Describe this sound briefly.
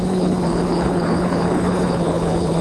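Quadcopter's electric motors and propellers humming steadily, heard from on board the airframe.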